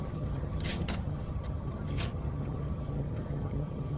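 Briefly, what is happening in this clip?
Yamaha personal watercraft engine running steadily.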